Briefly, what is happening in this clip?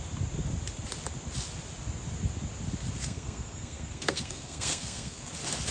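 Boots scraping and kicking dry leaf litter across the forest floor in irregular swishes, with shuffling footsteps, as the ground is cleared for a shelter spot.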